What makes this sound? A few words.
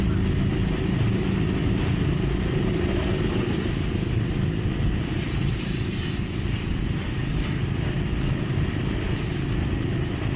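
engine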